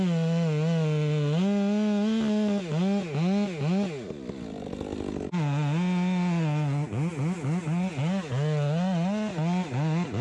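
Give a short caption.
Stihl MS 462 two-stroke chainsaw with a Westcoast Saw Bark Box dual-port muffler, running at full throttle through felling cuts in a tree trunk.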